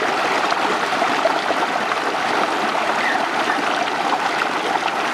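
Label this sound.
stream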